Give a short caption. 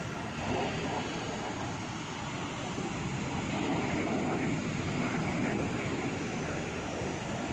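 Steady rumbling noise of a large construction site, with no single machine standing out.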